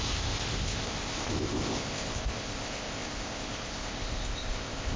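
Steady outdoor rustling hiss with faint footsteps of a person and a dog walking on a sandy dirt path. There are a few soft clicks, and low bumps near the end.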